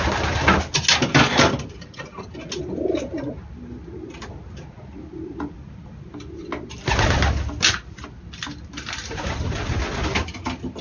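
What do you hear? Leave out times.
Racing pigeon hens cooing softly in a wooden loft, with a few loud rustling, clattering bursts and scattered light clicks in between.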